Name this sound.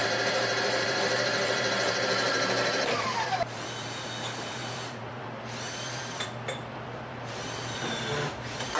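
milling machine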